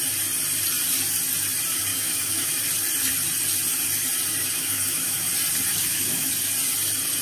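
Bathroom sink tap running steadily into the basin while a face is washed under it.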